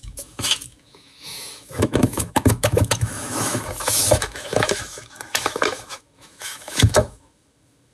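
Crinkling and rustling of plastic food packaging being handled, with a run of sharp clicks and taps, starting about one and a half seconds in and stopping shortly before the end.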